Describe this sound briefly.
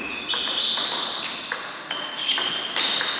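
Table tennis balls struck back and forth by bats and bouncing on the tables in fast rallies: a string of short, sharp pings ringing in a large hall.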